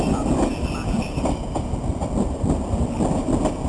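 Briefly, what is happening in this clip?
Intercity passenger coaches rolling past at close range as the train pulls out, a steady rumble with repeated clacks of the wheels over rail joints.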